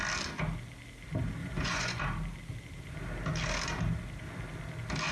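Hand-turned blade adjuster on a reel mower being tightened: four short scraping strokes, roughly a second and a half to two seconds apart, as the bedknife is drawn in toward the reel until it starts touching.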